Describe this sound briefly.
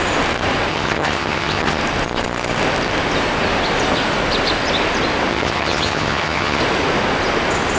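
Open-air ambience.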